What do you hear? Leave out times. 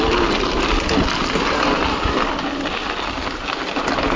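Tongsheng TSDZ2 mid-drive e-bike motor whining under pedalling on a trail ride.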